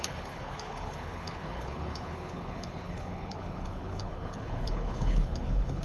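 Car turn signal clicking steadily, about three clicks every two seconds, as the car turns in, over the low rumble of the car's cabin on the road.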